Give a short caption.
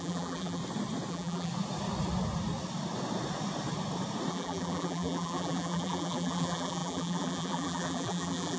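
Steady rushing noise of wind and a choppy sea, with a few low surges.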